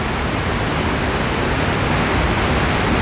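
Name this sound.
stream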